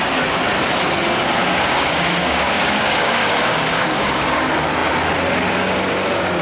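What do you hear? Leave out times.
Street traffic with a school bus driving past close by.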